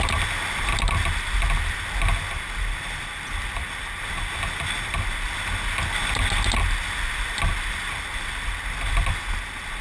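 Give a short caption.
Mountain bike ridden fast down a dirt trail, heard from a helmet camera: wind rushing over the microphone with tyres rolling on dirt, and knocks and rattles from the bike over bumps.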